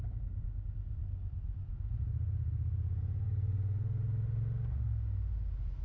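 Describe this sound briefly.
Motorcycle under way on the road: a steady low engine and road rumble.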